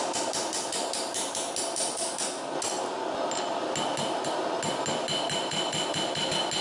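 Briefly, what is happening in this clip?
Hand hammer striking red-hot steel on an anvil while forging a sword's crossguard.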